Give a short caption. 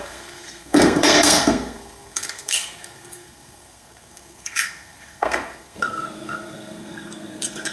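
Kitchen handling sounds while crepe batter ingredients go into a stainless steel mixing bowl: clinks, taps and knocks of the bowl, glass and utensils.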